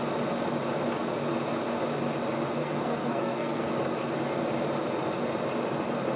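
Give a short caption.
Metal lathe running slowly under power on a threading pass, with the tool cutting an 18-threads-per-inch thread in brass: a steady geared hum throughout.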